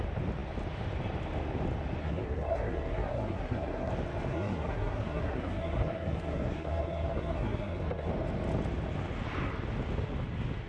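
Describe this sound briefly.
Motor vehicle on the move: a steady low rumble of engine and road noise, with an engine hum whose pitch shifts now and then.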